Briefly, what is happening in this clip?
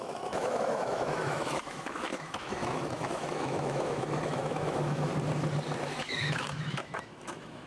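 Skateboard wheels rolling over asphalt and concrete, broken by sharp wooden clacks of the board popping and landing as tricks are done.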